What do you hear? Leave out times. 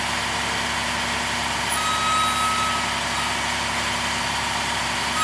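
Six-cylinder Cummins ISM diesel engine of a bucket truck running steadily while its aerial boom is lowered, with a continuous tone under the engine. A few short high chirps come and go.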